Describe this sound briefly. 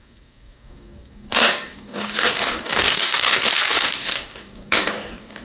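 Paper being crumpled by hand.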